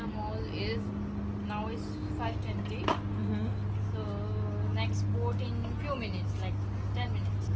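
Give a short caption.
A steady low machine hum, with a few sharp single clicks scattered through it.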